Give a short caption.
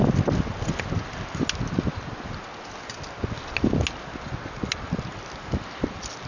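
Dead wood being cut out of an apricot tree with a pruning tool.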